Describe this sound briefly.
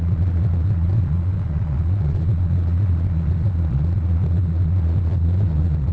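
Steady low rumble of a fishing boat's engine running as the boat passes close offshore, holding an even level throughout.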